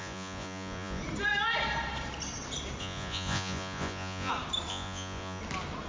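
Players shouting across a football pitch, with a loud call about one and a half seconds in and fainter calls later. A single sharp knock of a football being kicked about three seconds in.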